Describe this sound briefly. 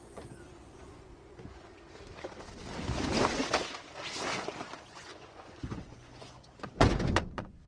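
A few short bird chirps over a steady low hum.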